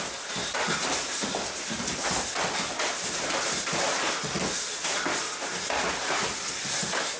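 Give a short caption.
Irregular thuds and slaps of full-contact karate sparring.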